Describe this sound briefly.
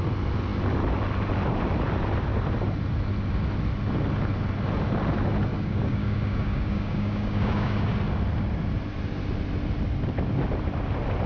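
Big Boy SuperLight 200cc motorcycle engine running steadily at cruising speed, with heavy wind buffeting on the microphone.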